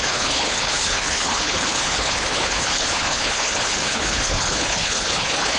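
HO-scale coal hopper train rolling along the track: a steady hiss of many small metal wheels on rail, with a few faint clicks.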